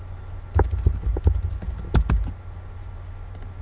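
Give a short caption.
Typing on a computer keyboard: a run of quick key clicks.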